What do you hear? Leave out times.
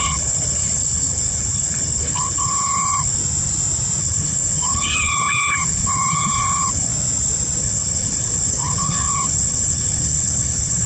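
Baby long-tailed macaque giving short, plaintive coo calls that rise and fall, about a dozen times, often two in quick succession: an infant's lost call for its mother. A steady high insect drone runs underneath.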